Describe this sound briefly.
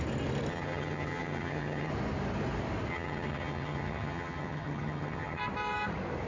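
Steady street traffic noise from passing and idling vehicles.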